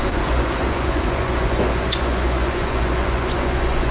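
A cricket chirping, a faint, steady, high-pitched train of fast even pulses. A few soft clicks sound over it, the sharpest about two seconds in.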